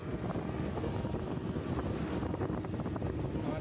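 Wind buffeting the microphone of a passenger on a moving motorcycle, with steady engine and road noise underneath.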